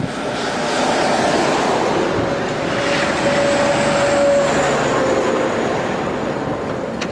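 Heavy articulated truck driving past on the motorway: its diesel engine and tyres build to a peak about three and a half to four and a half seconds in, then fade as it pulls away.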